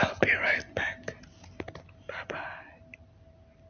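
Soft whispering and breathy sounds close to the microphone, in two short spells, with a few small sharp mouth clicks between them. A faint steady tone runs underneath.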